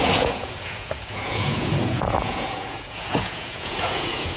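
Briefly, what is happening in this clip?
Soft rustling of a football shirt's fabric being handled and turned over by hand, with a few sharp ticks and taps scattered through.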